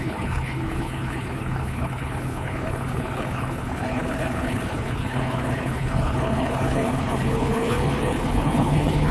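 Concrete mixer truck's diesel engine running steadily, with a whine that rises a little in pitch about halfway through and again near the end.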